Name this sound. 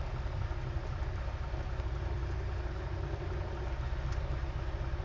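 car engine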